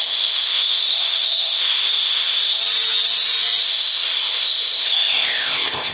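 Handheld rotary buffing tool running at a steady high whine as it grinds the rubber inner liner of a tubeless tyre, roughening it around the puncture so a patch will bond. About five seconds in it is switched off and winds down, its pitch falling quickly.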